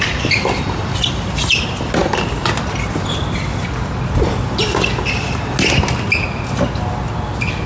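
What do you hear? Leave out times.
Tennis rally on a hard court.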